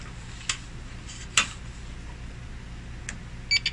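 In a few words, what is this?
multimeter probes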